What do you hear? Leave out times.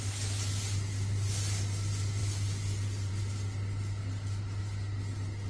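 Steady low hum of room ventilation, with a few brief rustles as the camera is carried.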